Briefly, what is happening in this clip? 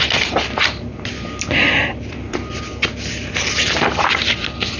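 Pages of a picture book being turned and handled: paper rustling and sliding, with scattered soft taps and clicks.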